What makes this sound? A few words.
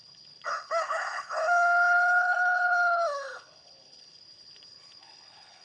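rooster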